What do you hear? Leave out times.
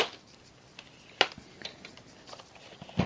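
Plastic arms of a foldable quadcopter drone (MJX Bugs 4W) clicking and knocking as they are folded in against the body by hand.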